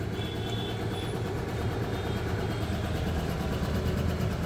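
A 3 HP twin-piston, belt-driven air compressor runs on its 2 HP Godrej single-phase electric motor, a steady rhythmic mechanical pumping. The tank pressure is nearing the 100 psi point where the automatic pressure switch cuts it off.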